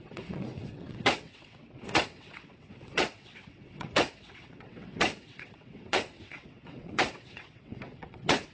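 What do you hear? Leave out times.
Suppressed rifle fire from a 7.5-inch Bushmaster Carbon 15 carbine fitted with a Wilson Combat Whisper suppressor.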